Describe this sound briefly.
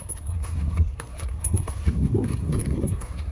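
A horse walking on a gravel track, its hooves clopping and crunching on the stones step after step.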